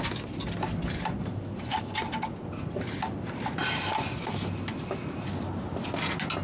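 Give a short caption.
Irregular metallic clicks, clinks and knocks of a transmission shifter cable being tugged and worked out of its bracket under a van, a few sharper knocks standing out.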